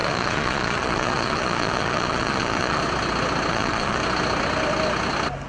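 Heavy vehicle engine idling steadily under a broad hiss, cut off suddenly near the end.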